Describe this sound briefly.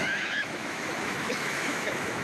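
Breaking surf and foaming whitewater rushing around the camera in the shore break.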